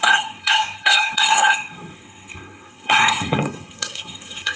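A metal utensil knocking against the rim of a frying pan, five ringing clinks in quick succession, to shake off fried paneer crumbs. About two and a half seconds in comes a scrape on the plate as the mixing begins, followed by a few light clicks.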